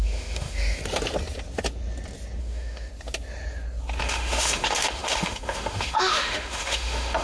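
Handling noise on a phone's microphone: fabric rubbing, scrapes and small knocks as the phone is moved about and set down against clothing and a car seat, over a steady low rumble.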